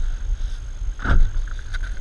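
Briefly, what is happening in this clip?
Kayak paddle strokes on a small creek: irregular dips, splashes and drips of the blade in the water with the occasional knock, over a steady low rumble.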